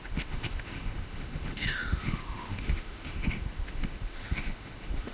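Footsteps of a person walking across grass and a gravel path, an irregular run of soft low steps. About one and a half seconds in, a single high call falls steeply in pitch.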